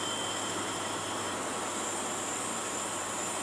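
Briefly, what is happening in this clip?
Cylindrical grinder running steadily, its wheel grinding the bearing diameter of a threaded steel spindle under flowing coolant, over a low motor hum.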